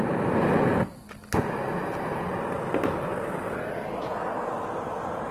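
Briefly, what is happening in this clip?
Handheld propane torch: a few sharp clicks.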